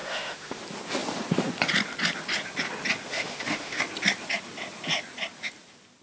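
Corgi puppy chewing and mouthing a rope toy, with faint, quick, irregular mouth and breath sounds that stop near the end.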